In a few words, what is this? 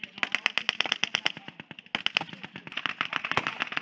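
machine gun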